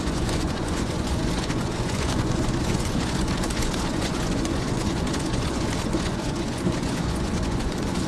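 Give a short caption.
Rain falling steadily on a car's windshield and body, heard from inside the car, with many separate drop ticks over an even hiss. A faint low steady hum runs underneath.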